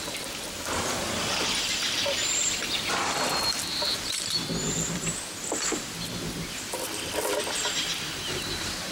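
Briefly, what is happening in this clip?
Farmyard sounds.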